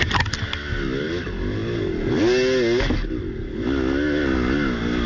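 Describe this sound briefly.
Off-road racing motorcycle engine revving up and down as the throttle is worked over and over.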